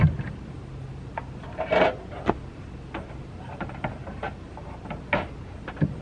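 Scattered clicks and light knocks of camping gear being handled and set down at a pickup's tailgate while packing up, with a louder, longer clatter about one and a half seconds in.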